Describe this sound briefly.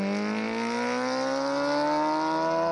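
Suzuki Hayabusa's 1340 cc inline-four accelerating hard through the gears, its exhaust note climbing steadily in pitch.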